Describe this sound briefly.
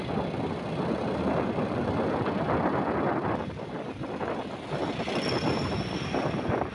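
Loud, rough, steady noise from a moving vehicle in traffic: wind buffeting the microphone over engine and road noise.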